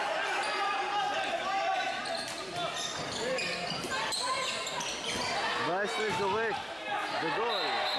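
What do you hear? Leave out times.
Handball bouncing on an indoor court, with several voices calling and shouting over it in a large hall.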